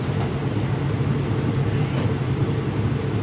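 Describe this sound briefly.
Steady low running rumble of a moving express passenger train, heard inside the carriage.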